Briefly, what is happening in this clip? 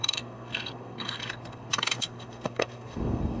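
Light scrapes and clicks of metal handling at a small electric melting pot of molten pewter.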